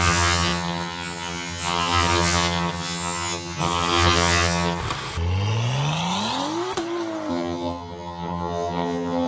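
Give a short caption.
BMW F87 M2's turbocharged inline-six revved through a Fi Exhaust valved cat-back and catless downpipe.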